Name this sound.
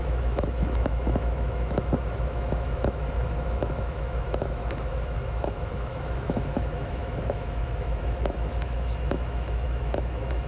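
subway train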